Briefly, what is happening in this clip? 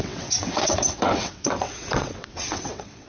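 A pug puppy nosing and pushing a plastic cat track-ball toy: irregular plastic clicks and rattles mixed with the puppy's own sniffing and snorting.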